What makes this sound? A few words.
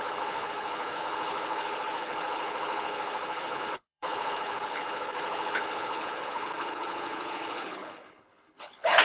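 embroidery machine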